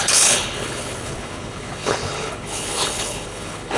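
A person's sharp breath out through the nose close to the microphone at the start, then low room sound with a few faint short noises. Another short breath or snort comes near the end.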